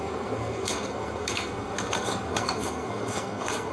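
A spoon scraping and knocking against a small ceramic bowl as minced chicken is scraped out into a steel mixing bowl: a string of short clicks and scrapes, about eight in four seconds, over a steady low hum.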